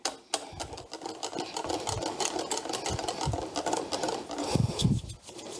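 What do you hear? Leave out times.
Wire balloon whisk beating a thick gram-flour (besan) batter in a glass bowl: a fast, steady clicking and slapping of the wires against the glass and through the batter.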